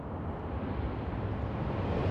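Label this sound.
train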